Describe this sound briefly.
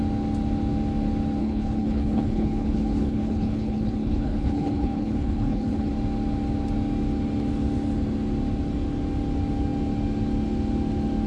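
Airliner cabin noise in flight: a steady jet-engine drone and rushing air with a constant low hum, heard from inside the cabin at a window seat.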